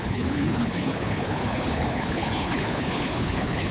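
City street background: steady road-traffic noise with people about.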